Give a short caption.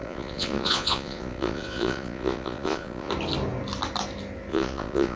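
Close-up mouth sounds of a person chewing and biting food, with a string of irregular crisp crunches.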